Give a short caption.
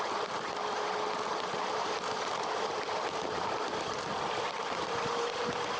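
Fairmont rail speeder running along the track at speed: a dense, steady rattle of its steel wheels on the rails and its motor, with a faint whine that rises and falls.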